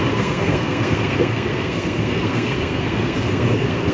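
DR class 50 2-10-0 steam locomotive running along the line, heard from its cab: a steady rumble of running gear and wheels on the rails.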